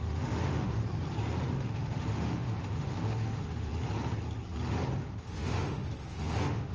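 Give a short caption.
Monster truck engine running loudly as the truck creeps along.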